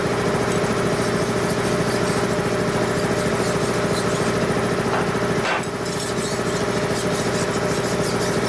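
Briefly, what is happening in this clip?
A steady mechanical hum from shop machinery running throughout.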